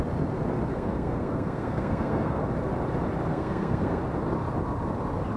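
Union Star 70cc motorcycle's small single-cylinder four-stroke engine running steadily while riding along the road, with a dense low rumble from wind and road on the microphone.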